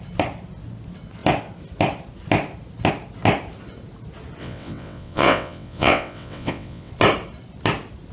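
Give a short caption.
A knife cutting a layered beetroot salad into wedges in a glass dish.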